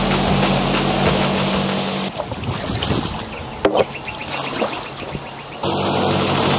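Yamaha F6 four-stroke outboard running steadily, pushing an inflatable boat along with water rushing past the hull. About two seconds in it cuts to a much quieter stretch of water with one sharp knock, which fits an oar against the boat. The outboard and water rush come back just before the end.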